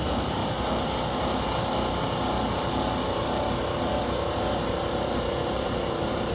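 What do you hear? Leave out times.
Automatic arc-surface polishing machine running, its motor-driven cloth buffing wheels spinning.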